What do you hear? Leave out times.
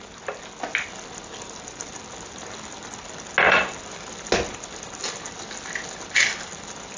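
Tomato sauce simmering in a stainless steel frying pan, a steady bubbling hiss. Several sharp taps and clicks break it as eggs are cracked and dropped into the sauce.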